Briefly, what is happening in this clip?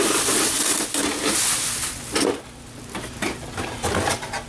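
Plastic shrink-wrap crinkling and tearing as it is pulled off a sealed cardboard cosmetics box.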